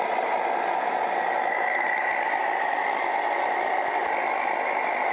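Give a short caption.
Homemade gas burner firing into a small fireclay-lined melting furnace.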